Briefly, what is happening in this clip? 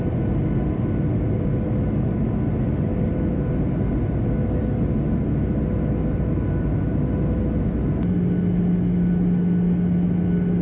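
Steady engine and airflow noise inside a jet airliner's cabin in flight, heard from a window seat.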